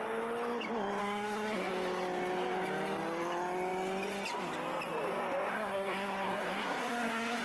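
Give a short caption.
Rallycross Supercar engines at racing speed. Their notes climb repeatedly and drop back as the drivers accelerate and change gear, with a few sharp pops along the way.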